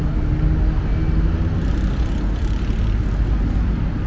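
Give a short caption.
Road traffic: car and bus engines running and passing.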